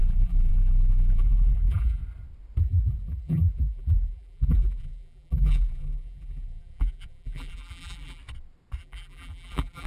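Steady low rumble of a Suzuki Burgman 650 scooter ride picked up by its action camera, which drops away about two seconds in as the scooter comes to a stop. It is followed by uneven low thumps and a few sharp clicks.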